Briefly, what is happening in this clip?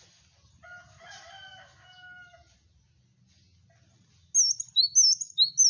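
Male cinereous tit (gelatik batu) singing.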